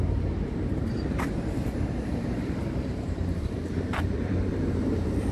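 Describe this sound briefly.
Scania R truck's diesel engine idling steadily with a low, even hum.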